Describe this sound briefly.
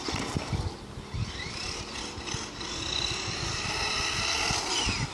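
A 1:10 four-wheel-drive RC car's motor whining as it speeds up and slows down, its pitch rising and falling again and again.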